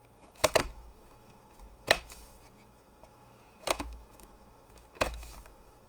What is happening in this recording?
Sound effects > Objects / House appliances
FOLYProp-Blue Snowball Microphone, CU VHS Clamshell Case, Open, Close Nicholas Judy TDC
A VHS clamshell case opening and closing.
Blue-brand, Blue-Snowball, case, clamshell, close, foley, open, vhs